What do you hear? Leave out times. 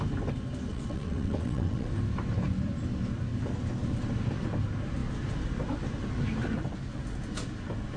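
Cabin sound of a MAN Lion's City CNG city bus on the move: a steady low rumble of engine and road, with scattered interior rattles and clicks.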